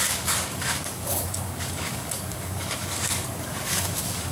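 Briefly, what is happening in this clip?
Kitten digging in pellet cat litter: irregular scratching and rustling strokes of the pellets being pawed, over a steady low hum.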